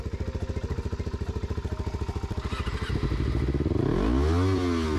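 Sport motorcycle's inline-four engine being started: the starter cranks it over in an even rapid chug for about three seconds, then the engine catches and is revved up and back down. The bike had been hard to start.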